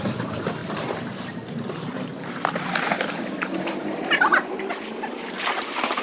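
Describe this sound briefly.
Water lapping and sloshing against the pool edge right at the camera, with a few short, sharp splashes scattered through it.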